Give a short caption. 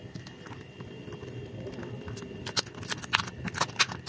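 Cellophane shrink-wrap being picked at with fingernails and torn off a plastic CD jewel case: scattered sharp clicks, scratches and crinkling tears.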